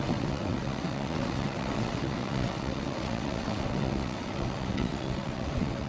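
Wind buffeting the microphone in a steady rumbling rush, with one sharp click about four and a half seconds in.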